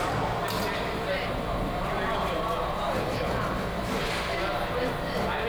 新北市政府, New Taipei City, Taiwan - Construction carpentry
Exhibition site construction